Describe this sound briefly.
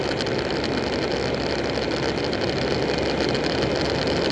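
Buell 1125R's V-twin running at steady road speed, with wind and road rush on the microphone of the moving bike.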